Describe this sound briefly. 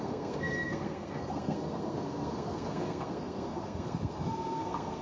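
Tram rolling slowly around a tight turning loop.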